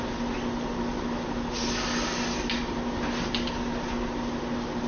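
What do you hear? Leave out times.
Aerosol spray-paint can hissing in short bursts.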